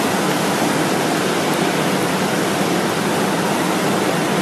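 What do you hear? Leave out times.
Steady rush of flowing water, an even hiss that holds without pause.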